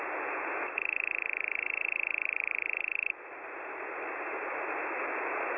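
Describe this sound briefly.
Shortwave radio audio from an online SDR receiver in upper-sideband mode.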